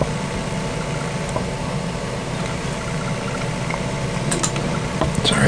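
A few faint, separate computer mouse clicks over a steady low hum.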